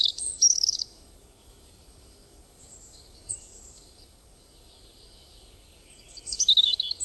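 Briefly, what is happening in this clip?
A songbird singing.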